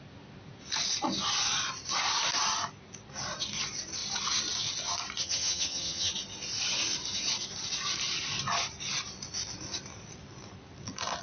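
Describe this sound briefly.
A sheet of origami paper rustling and crinkling as it is folded and creased by hand, with many short crackles.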